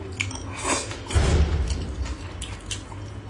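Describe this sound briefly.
Bamboo chopsticks clicking and scraping against a ceramic rice bowl and plate while rice and stir-fry are eaten.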